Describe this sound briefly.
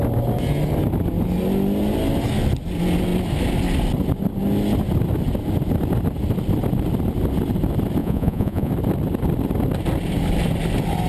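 Mitsubishi Lancer Evolution IX's turbocharged four-cylinder engine heard from inside the cabin under hard acceleration on track. It revs up through the gears.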